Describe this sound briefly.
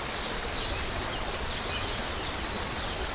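Creek water running steadily.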